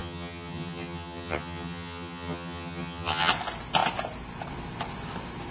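A few light clicks over a steady hum, with two short clatters of rattling clicks about three and three and a half seconds in.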